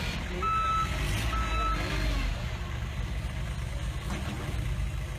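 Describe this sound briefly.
Small site dumper's engine running with a low rumble.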